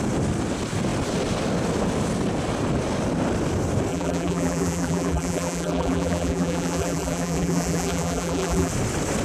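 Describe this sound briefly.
Storm waves surging and breaking against the rocks of a stone jetty, a continuous rush of surf, with wind buffeting the microphone.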